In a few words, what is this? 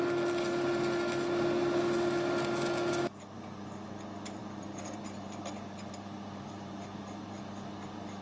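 metal lathe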